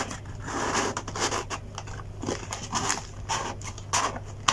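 Cardboard display box being handled as its lid is folded back and tucked into place: faint, irregular scraping and creasing with small taps, a little louder near the end.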